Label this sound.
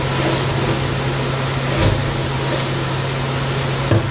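machine hum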